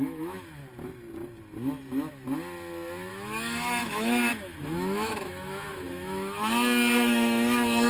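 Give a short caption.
2009 Arctic Cat M1000 snowmobile's two-stroke twin engine.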